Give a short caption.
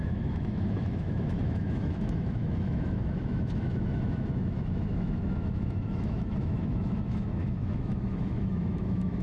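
Boeing 757-200 landing rollout heard from the cabin: a loud steady rumble of the wheels on the runway and the rushing air, with the engines' whine falling slowly in pitch as the jet slows down.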